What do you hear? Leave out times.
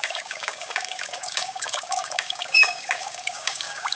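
Water trickling steadily into a small pond.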